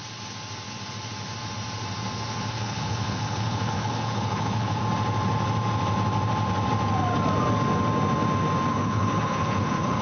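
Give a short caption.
Cab noise of a BB 17000-class electric locomotive moving slowly: a steady hum and rumble with a high whine held throughout.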